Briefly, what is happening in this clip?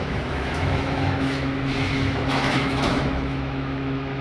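Stainless-steel sliding doors of a 2015 MEI hydraulic elevator closing.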